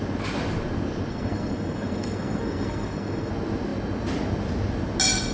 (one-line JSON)
{"title": "sirény Praha, Česká republika - Sirény ve Veletržním paláci", "date": "2014-11-13 12:01:00", "description": "Regularly 1st wednesday every Month you can hear the sirens air raid test at noon thi stime recorded on the top floor of the Trade Fair Palace National Gallery in Prague", "latitude": "50.10", "longitude": "14.43", "altitude": "213", "timezone": "Europe/Prague"}